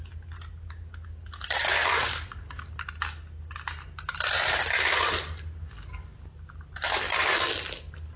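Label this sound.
candy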